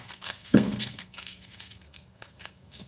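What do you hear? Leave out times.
Paper cards being picked up and slid off a wooden tabletop.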